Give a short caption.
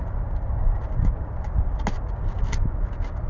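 A dog gnawing a raw bone: scattered sharp clicks and crunches of teeth on bone.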